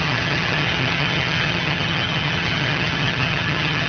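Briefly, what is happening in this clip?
Heavy truck diesel engine idling with a steady, even hum.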